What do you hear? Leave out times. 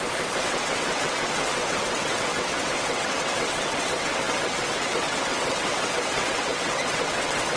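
Jacquard towel loom weaving, a steady, rapid mechanical beat that does not change.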